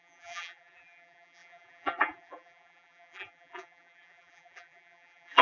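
Wooden boards being set down and handled on a wooden workbench: scattered knocks and taps, with a double knock about one and a half seconds in and the loudest knock near the end.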